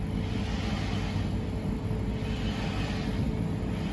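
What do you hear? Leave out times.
Outdoor ambience: a steady low rumble, as of wind on the microphone or distant traffic.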